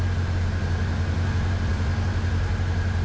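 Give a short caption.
Light aircraft's engine and propeller droning steadily, heard from inside the cabin during the approach to land.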